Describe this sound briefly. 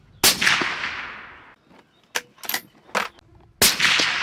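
Suppressed .308 Winchester bolt-action rifle (Ruger American with a SilencerCo Hybrid 46 suppressor) fired at ballistics gel.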